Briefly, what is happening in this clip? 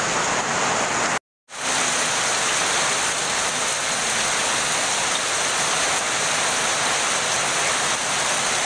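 Heavy rain pouring steadily onto leaves and muddy ground, a dense, loud hiss.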